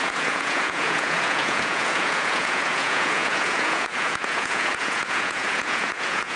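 Concert hall audience applauding: steady, dense clapping from many hands.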